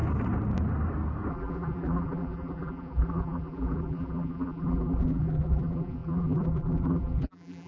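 A long, loud rumble of thunder in a snowstorm (thundersnow), recorded on a phone. It cuts off abruptly near the end, leaving a quieter hiss.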